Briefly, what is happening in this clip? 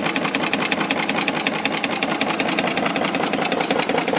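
Large home-built Stirling hot-air engine running steadily, its crank and linkage mechanism making a fast, even mechanical clatter. The engine is still too noisy.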